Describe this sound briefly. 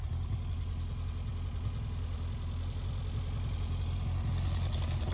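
Custom 1973 Volkswagen Beetle's engine idling, heard at the exhaust.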